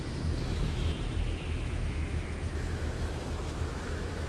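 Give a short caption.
Thunderstorm with steady rain.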